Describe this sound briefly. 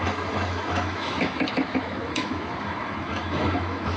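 Tire-changing machine mounting a 1997 Acura NSX front tire onto its alloy wheel with a tire bar: sharp metal clicks and clanks, several in quick runs of four or five, over a low hum that comes and goes.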